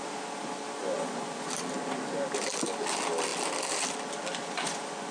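Fabric rustling as a T-shirt is handled and folded up, in several short bursts that are busiest in the middle, over a faint steady background hum.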